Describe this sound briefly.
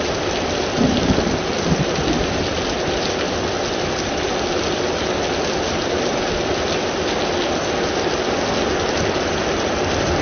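Heavy rain pouring steadily, with a few rolls of thunder through it.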